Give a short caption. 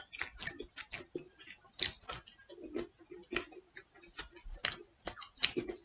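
Eating sounds: irregular wet mouth clicks and lip smacks as pizza and a spoonful of creamy dessert are chewed.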